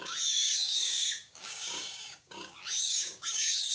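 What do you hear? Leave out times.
Newborn piglet squealing, a run of shrill squeals with short breaks between them, as it is held and handled.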